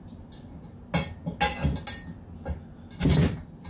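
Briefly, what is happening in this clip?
Steel parts of a pinball playfield rotisserie frame clinking and knocking together as its bars are worked into place.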